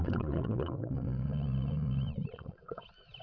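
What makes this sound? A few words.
exhaled bubbles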